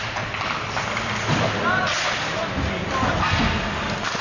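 Ice hockey play on a rink: sharp cracks of sticks on the puck and each other, skates scraping the ice, and shouting voices.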